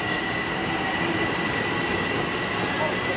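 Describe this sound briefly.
Metro-North M7 electric multiple unit accelerating away.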